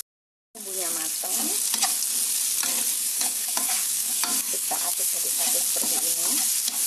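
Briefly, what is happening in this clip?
Chopped lemongrass, garlic and shallots sizzling in hot oil in a nonstick wok, with a metal spatula scraping and stirring them; later the fried chicken pieces are tossed in with the aromatics.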